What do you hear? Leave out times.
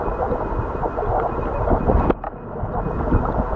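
Lake water heard through a camera held underwater beside a swimmer treading water: a muffled, dull rumble and sloshing with a few sharp clicks.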